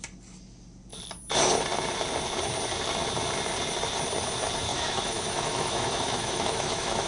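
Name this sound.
drill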